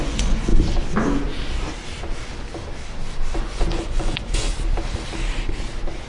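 Irregular rubbing and scratching strokes on a whiteboard as it is erased and drawn on, with one sharp tick about four seconds in.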